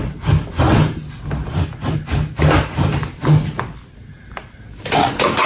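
Handling noise: a tape-wrapped wire rubbing and scraping against the Sea-Doo's plastic engine-bay parts as it is pulled and fed through, with light knocks and clicks, a short lull past the middle and a quick run of sharper knocks near the end.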